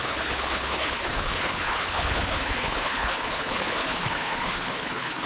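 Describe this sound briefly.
Mountain stream rushing: a steady, even rush of water that cuts in suddenly.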